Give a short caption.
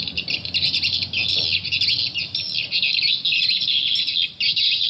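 Recorded swiftlet calls played through the horn tweeters of a swiftlet-house sound player: dense, rapid high-pitched chirping and twittering, a calling sound used to lure swiftlets into a bird house.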